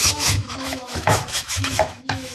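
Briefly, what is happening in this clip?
Coarse salt rubbed by hand over a greasy plastic range-hood part, a gritty scrubbing in repeated, uneven strokes.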